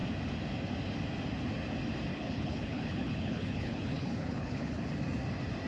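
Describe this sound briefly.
Freight train cars rolling steadily past close by: a continuous rumble and clatter of steel wheels on the rails.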